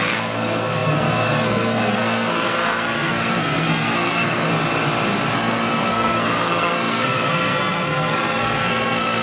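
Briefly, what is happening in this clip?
Electric Vario Boeing-Vertol CH-47 Chinook scale model helicopter hovering low, its electric motors and tandem rotors running with a steady whine.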